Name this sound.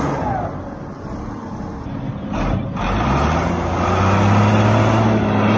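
scraper engine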